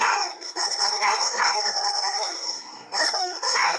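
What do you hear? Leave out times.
Rubber chicken squeeze toy squeezed by hand, giving long drawn-out squawks with a wavering pitch.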